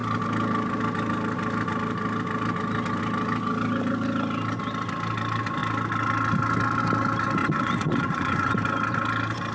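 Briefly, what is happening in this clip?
Renault Clio 197's 2.0-litre four-cylinder engine idling, heard at the tailpipe with the catalytic converter replaced by a de-cat pipe and the centre silencer removed.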